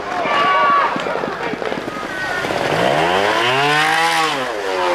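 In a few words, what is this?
motorcycle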